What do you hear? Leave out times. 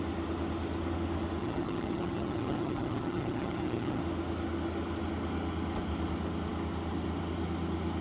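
Engine of an Amazone Profihopper 4WDi ride-on mower-collector running steadily at constant speed.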